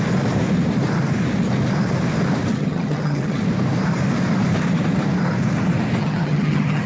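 Freight train of loaded container flat wagons rolling past at close range: a loud, steady rumble with wheel clatter, dropping off about seven seconds in as the last wagon goes by.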